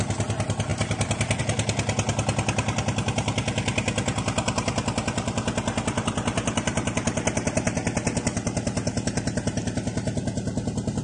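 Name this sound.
boat engine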